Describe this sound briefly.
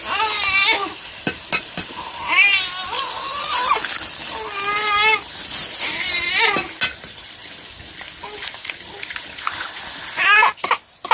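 Food frying in a pan.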